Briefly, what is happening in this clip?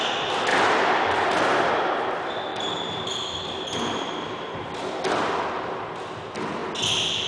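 A squash rally: the ball is struck by rackets and smacks off the court walls, each hit echoing around the court, with short high squeaks in between.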